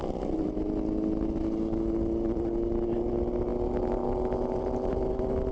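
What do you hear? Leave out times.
Motorcycle engine running under way.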